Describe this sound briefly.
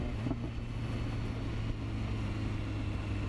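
A BMW S1000RR sport bike's inline-four engine running under way, over a steady rush of wind and road noise.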